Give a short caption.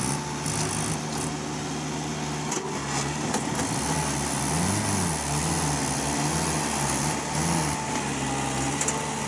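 Diesel engines of a Mahindra 575 DI tractor and a JCB 3DX backhoe loader running together as the tractor hauls a trolley loaded with mud through soft ground.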